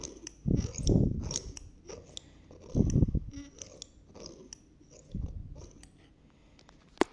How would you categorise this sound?
Sound effects > Human sounds and actions